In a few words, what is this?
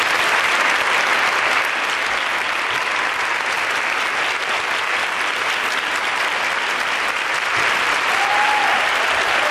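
applause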